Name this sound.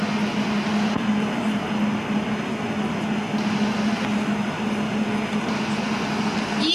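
ice skates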